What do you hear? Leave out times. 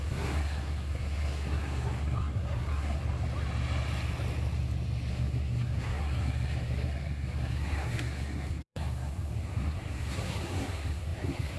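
Wind buffeting the microphone with a steady low rumble, over small waves lapping on a sandy beach.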